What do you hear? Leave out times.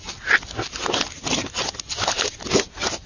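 Glossy slime being stretched, pressed and folded by hand: irregular sticky clicks and small crackling pops in uneven clusters, with a few brief pauses.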